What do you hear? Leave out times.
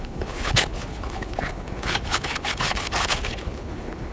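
Knife shredding a fresh head of cabbage, a run of crisp cuts at uneven intervals.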